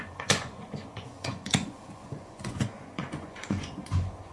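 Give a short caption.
Plastic Lego pieces clicking and tapping as they are handled and pressed onto a small brick-built car.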